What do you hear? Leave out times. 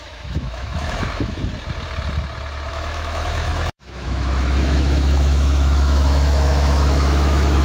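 Zetor 6718 tractor's diesel engine running steadily as it pushes snow with a front plough blade.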